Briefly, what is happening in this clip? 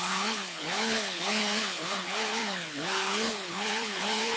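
Husqvarna 562 XP two-stroke chainsaw limbing a felled conifer: the engine revs up and drops back over and over in quick succession as branch after branch is cut.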